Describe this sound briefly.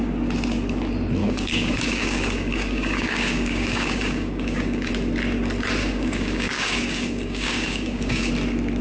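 Thin plastic courier mailer bag crinkling and crackling as it is sliced open with a utility knife and handled, in dense irregular rustles and small clicks, over a steady low hum.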